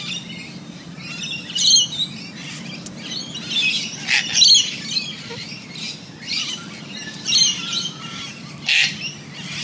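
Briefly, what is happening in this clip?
Background birds chirping and calling in short, repeated phrases, over a steady low hum.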